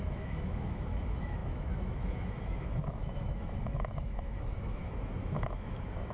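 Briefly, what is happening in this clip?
Car driving.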